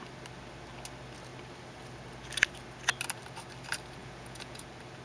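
Small sharp plastic clicks and taps from a Nikon Coolpix S70 compact camera and its lithium-ion battery being handled and fitted into the battery compartment, a cluster of them from about two to three and a half seconds in, over a faint steady low hum.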